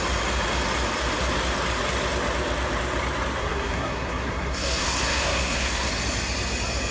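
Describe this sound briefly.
JNR Class DE10 diesel locomotive engine running at a standstill, a steady low rumble heard up close alongside its engine hood.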